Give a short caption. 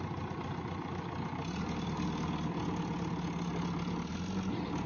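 Diesel engine of a JCB 3DX backhoe loader running steadily, its note changing as the machine works.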